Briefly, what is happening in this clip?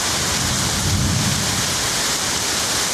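Steady hiss like heavy rain, with a low rumble swelling up a few times.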